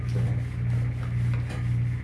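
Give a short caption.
Rustling of a soft plastic wet-wipes pack and wipes rubbing over a tile floor to clean up spilled epoxy, with a few light knocks.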